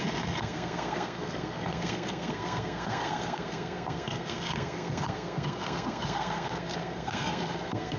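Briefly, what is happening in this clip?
Metal ice cream scoop scraping the pore layer off a large dryad's saddle mushroom on a plastic cutting board: irregular scraping with a few sharp clicks, over a faint low hum.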